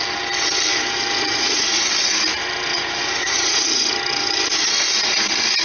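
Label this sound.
wood lathe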